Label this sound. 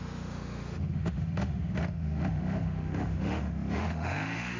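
ATV engine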